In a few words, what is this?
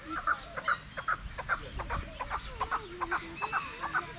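chicken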